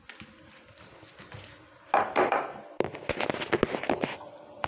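Sharp clicks and knocks of things being handled: a short scraping rustle just past two seconds, then a quick run of about ten clicks a second later, and one more near the end.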